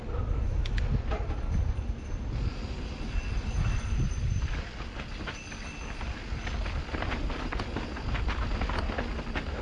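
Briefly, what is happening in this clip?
Mountain bike rolling fast down a dirt singletrack: a steady low rumble of tyres and wind on the helmet-mounted camera, with frequent sharp clicks and rattles from the bike jolting over roots and stones.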